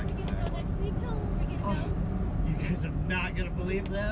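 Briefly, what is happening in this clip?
Steady low drone of a semi truck's engine and road noise heard inside the cab while driving.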